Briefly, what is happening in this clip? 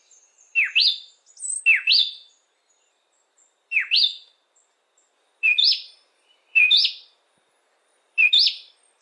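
Gray-breasted wood wren (Henicorhina leucophrys) calling.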